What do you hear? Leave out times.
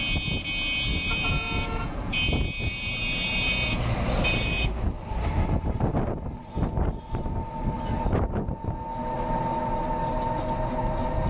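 A moving bus's engine and road noise runs throughout. Over it come repeated bursts of high-pitched horn honking.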